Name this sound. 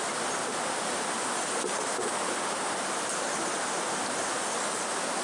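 forest ambience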